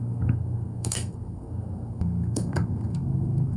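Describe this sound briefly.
Scattered small clicks and taps of hard clear plastic phone-grip parts being handled, set down and pressed together, over a low steady hum.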